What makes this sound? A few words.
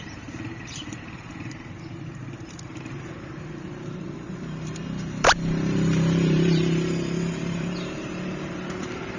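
vehicle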